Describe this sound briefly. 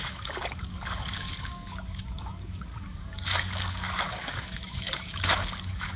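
Shallow muddy paddy water trickling and splashing as a person wades and lifts a net and bamboo trap panel through it, with a few sharper splashes. A steady low hum runs underneath.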